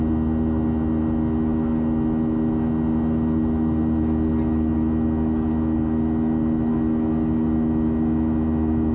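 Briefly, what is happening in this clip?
Steady drone of a Boeing 737's turbofan engines heard from inside the passenger cabin in flight: a constant low rumble with several steady humming tones that do not change.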